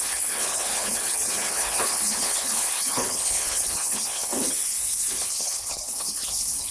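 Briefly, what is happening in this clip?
Freshly added chopped tomatoes and green chillies sizzling in a hot pan, with a wooden spatula knocking and scraping the pan as they are stirred.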